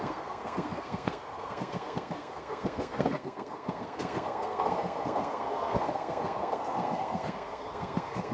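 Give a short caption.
Indian Railways express passenger coaches rolling past at close range, their wheels clattering rhythmically over the rail joints under a steady rumble.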